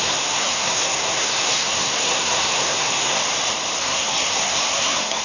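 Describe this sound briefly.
Water gushing out of a culvert pipe and tumbling over rocks into a creek: a loud, steady rush of white water.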